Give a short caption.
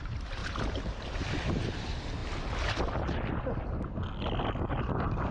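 Strong wind buffeting the microphone: a heavy, constant low rumble under a gusty hiss.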